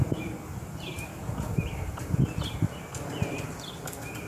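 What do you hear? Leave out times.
A horse's hooves thudding on grass as it trots and canters in a circle.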